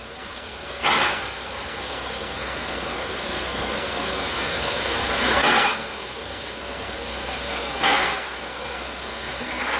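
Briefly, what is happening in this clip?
Class 52 steam locomotive standing with steam up, hissing steadily, with a dozen or so short sharp knocks over the hiss.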